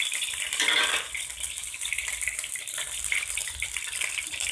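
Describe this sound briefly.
Cooking oil heating in a pan on a lit stove.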